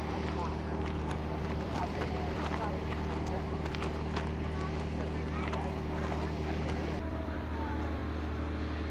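A steady low mechanical hum with people's voices chattering in the background; the sound changes abruptly about seven seconds in.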